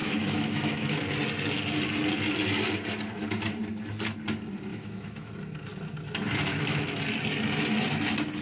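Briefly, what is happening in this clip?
Small electric motor of a toy train whirring steadily, with scattered clicks.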